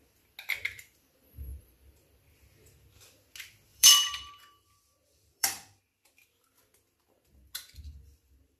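Eggs tapped and cracked against the rim of a stainless steel bowl while being separated: about five sharp clacks with crackling shell between them. The loudest, about four seconds in, sets the bowl ringing briefly.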